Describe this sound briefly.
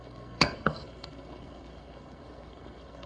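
A wooden spoon scooping thick tomato beef sauce out of an enamelled pot onto a plate of rice, with scattered sharp knocks of the spoon against the pot and plate over a faint steady hiss.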